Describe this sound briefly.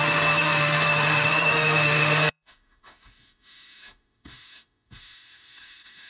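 DeWalt random orbit sander running steadily on an end-grain hardwood cutting board, a steady high whine over the sanding noise.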